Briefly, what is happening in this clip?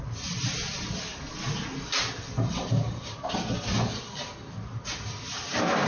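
Thin plastic packaging cover rustling and crinkling as it is pulled off a flat-screen TV.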